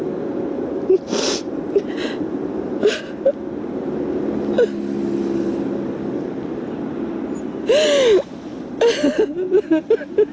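A woman sobbing: sharp gasping breaths, one long wailing sob about seven and a half seconds in, then a quick run of short sobs near the end.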